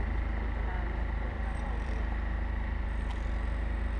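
Steady outdoor street ambience: a constant low rumble with an even hiss above it and no distinct event.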